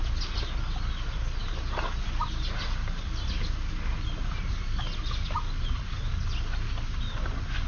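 Chickens clucking and birds chirping in short, scattered calls, over a steady low rumble.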